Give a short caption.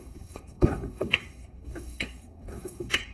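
Wooden rolling pin working bread dough on a wooden cutting board.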